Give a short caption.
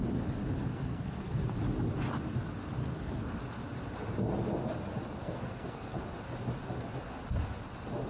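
Thunder rumbling over steady rain during a summer thunderstorm shower.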